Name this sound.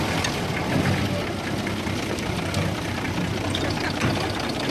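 car engine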